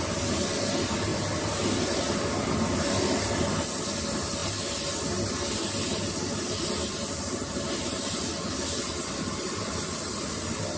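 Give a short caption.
Air-fed gravity-feed paint spray gun hissing as it sprays paint onto a car's door panel, the hiss swelling and easing in repeated short passes.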